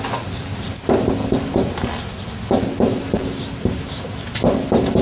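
Marker writing on a whiteboard: irregular short taps and strokes as letters are written, some coming in quick groups.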